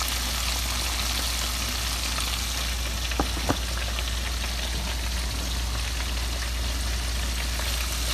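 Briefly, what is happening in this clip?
Battered flounder pieces deep-frying in hot oil in a pot: a steady sizzle.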